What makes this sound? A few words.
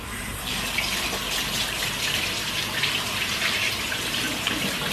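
water tap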